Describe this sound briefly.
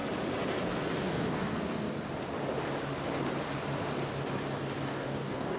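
Outboard motors running at speed on passing center-console boats: a steady low engine hum.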